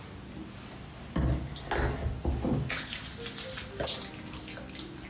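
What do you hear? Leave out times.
Sink tap running with splashing while hands wash the face.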